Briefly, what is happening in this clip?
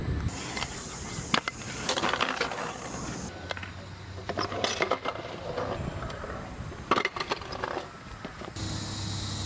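Stunt scooter wheels rolling on concrete, broken by sharp clacks and smacks as the scooter deck and the rider hit the ground in falls.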